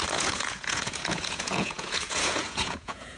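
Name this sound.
plastic wrapper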